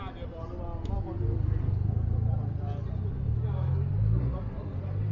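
Busy city square: passers-by talking in the crowd, with a low vehicle engine rumble that builds through the middle and fades near the end.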